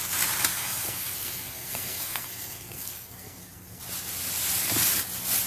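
Soft rustling of a pile of freshly pruned cannabis branches and fan leaves being handled, swelling and fading twice.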